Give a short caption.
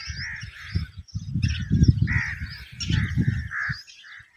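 Birds calling repeatedly, many short calls that rise and fall in pitch, over irregular bursts of low rumble on the microphone.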